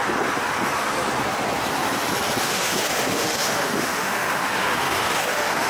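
Busy city street ambience: a steady wash of traffic noise, with a brief hiss about three seconds in.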